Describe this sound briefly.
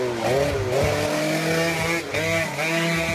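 Sportbike engine running and revving, its pitch rising and falling again and again as the throttle is blipped.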